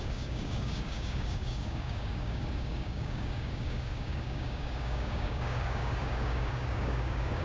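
Fishing boat's engine running steadily at trolling speed, a low hum under the rush of the wake. The water noise turns brighter and hissier about two thirds of the way through.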